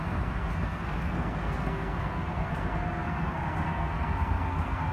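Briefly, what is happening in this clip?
Cabin ride noise of a 2013 NABI 42-BRT transit bus cruising at freeway speed: the steady low drone of its Cummins Westport ISL G natural-gas engine mixed with road noise.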